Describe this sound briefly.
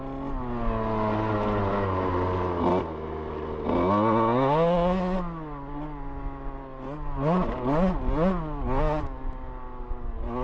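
Motocross dirt bike engine being ridden hard: the revs climb and drop over and over as the throttle is opened and shut through the gears, over jumps and into corners, with brief dips where the throttle is chopped.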